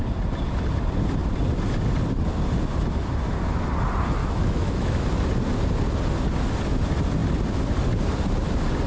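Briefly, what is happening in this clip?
Steady rumble of a car driving on the road: tyre and wind noise, with wind buffeting the microphone.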